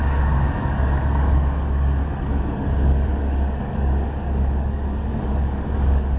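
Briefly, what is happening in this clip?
Fireboat under way: a steady low rumble of its engines and the churning wake, with a hiss of rushing water. The deepest part of the rumble swells and drops irregularly.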